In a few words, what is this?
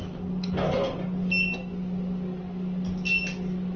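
elevator buttons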